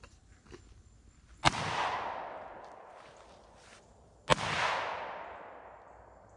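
Two shots from an AR-style rifle, about three seconds apart, each followed by a long echo that dies away over about two seconds.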